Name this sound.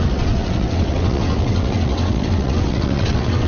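diesel locomotive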